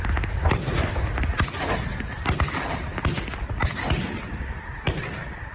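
Shotguns firing at a flock of snow geese: about eight shots over five seconds, two of them almost together, so more than one gun is firing. Under the shots is the steady calling of the huge flock overhead.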